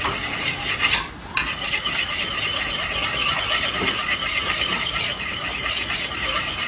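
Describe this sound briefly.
Knife blade being sharpened on a sharpening steel: a rapid run of metal-on-metal scraping strokes.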